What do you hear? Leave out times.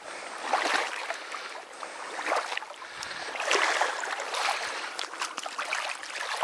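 Water sloshing and splashing around rubber wading boots as a person wades step by step through a shallow, duckweed-covered marsh ditch.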